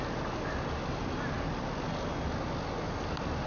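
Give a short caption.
Quail hen and chicks: a few brief chirps and sharp ticks.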